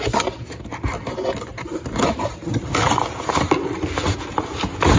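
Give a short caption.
Cardboard box and packaging being opened and handled by hand: flaps and inserts scraping and rustling, with several sharp knocks at irregular times.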